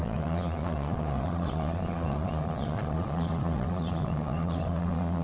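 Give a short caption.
Steady low rumble of an electric bike's tyres rolling across a wooden plank bridge deck, with faint short bird chirps now and then.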